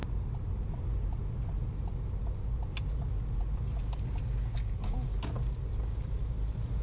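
Steady low rumble of engine and road noise inside a moving car's cabin as it turns at a junction, with a few faint clicks in the middle.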